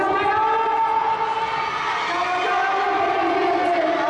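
Track-meet spectators shouting and cheering, many voices overlapping in long, drawn-out yells.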